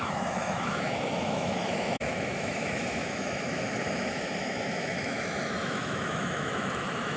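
Handheld trigger-start torch on a MAP-Pro gas cylinder burning with a steady rushing hiss. The flame sound breaks off for an instant about two seconds in.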